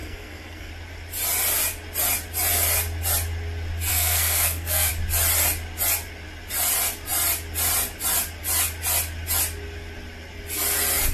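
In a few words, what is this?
spray paint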